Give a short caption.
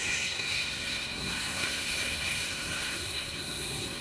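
Cat.6 LAN cable insulation extrusion line running.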